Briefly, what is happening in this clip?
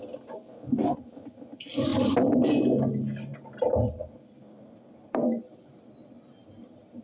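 Dishes being washed by hand at a kitchen sink: water splashing from the tap and dishes knocking and clinking.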